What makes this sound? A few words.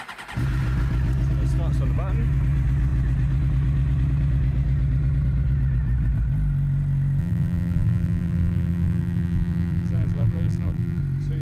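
motorcycle engine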